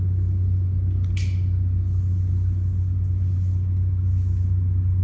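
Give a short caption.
A steady low machine hum.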